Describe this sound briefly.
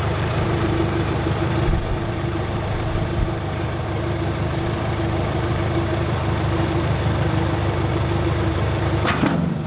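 Backhoe loader's engine idling steadily.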